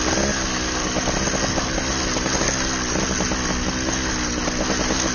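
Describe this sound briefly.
Trials motorcycle engine running under the rider.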